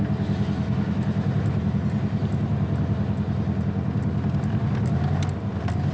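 Chevrolet van's engine and road noise heard from inside the cab, running steadily as the van drives slowly uphill, as a low, even drone.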